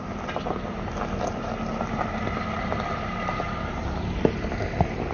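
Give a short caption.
BMW 525i rolling slowly over a rough dirt track, its tyres crackling over gravel and stones with many small clicks, and its straight-six engine running low beneath.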